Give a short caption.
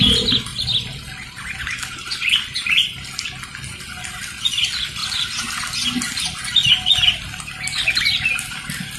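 Sooty-headed bulbuls calling in fast, chattering runs of notes.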